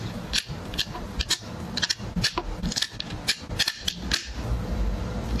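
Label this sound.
puzzle pieces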